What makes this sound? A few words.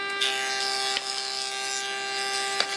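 power tool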